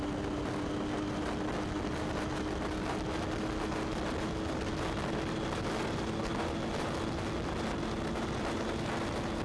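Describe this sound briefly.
Motorcycle engine running under way, heard from the rider's seat over heavy wind rush on the microphone.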